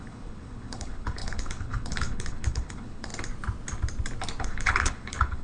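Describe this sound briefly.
Computer keyboard and mouse clicking in irregular short runs of taps, as keyboard shortcuts and selections are entered while working in 3D modeling software.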